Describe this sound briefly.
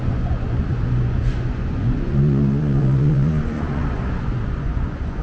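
Steady city road traffic: cars, motorbikes and buses passing on a busy multi-lane road, swelling louder as vehicles go by.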